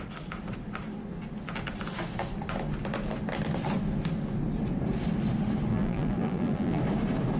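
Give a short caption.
Hand patting and pressing loose potting soil in a clear plastic tray, giving scattered light taps and soft rustles over a low steady hum.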